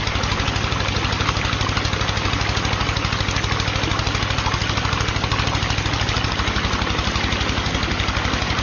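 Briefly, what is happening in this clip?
Miniature DIY model tractor's small engine unit switched on.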